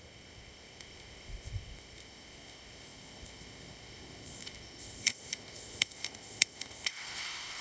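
About four sharp clicks in quick succession, roughly five to seven seconds in, from the igniter of a handheld torch being clicked to heat shrink tubing, over a low steady rumble.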